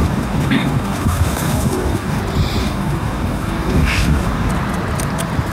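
Flock of rock pigeons and jackdaws feeding on grain on snow: a patter of short taps as beaks peck at the ground, with low pigeon coos at the start and again about three and a half seconds in.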